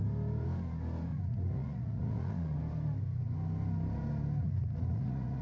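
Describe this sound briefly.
Vehicle engine working hard under load up a steep dirt hill, heard from inside the cab, its note rising and falling repeatedly as the throttle changes.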